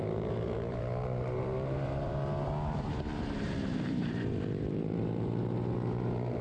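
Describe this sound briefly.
Pit bike engines at race pace, revving up and dropping back again and again as the riders shift and ease off. At times several bikes are heard together.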